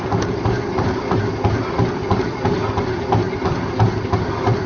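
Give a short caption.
Treadmill in use: a steady motor hum under a quick, even rhythm of running footfalls on the belt.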